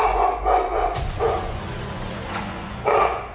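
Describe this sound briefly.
Golden retriever barking: a quick burst of barks.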